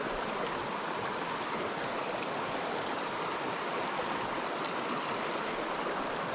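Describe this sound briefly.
Shallow mountain creek running over rocks: a steady, even rush of riffling water.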